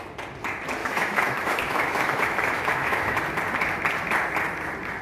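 Crowd applauding. It starts suddenly and fills out within the first second, then keeps up steadily.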